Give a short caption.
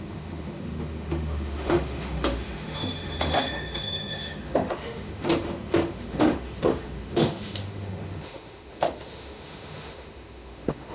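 Plastic knocks and clatter as the rear cabinet of a CRT television is handled and fitted over the set.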